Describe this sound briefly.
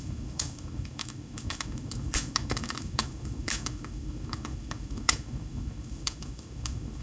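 Campfire of split logs crackling.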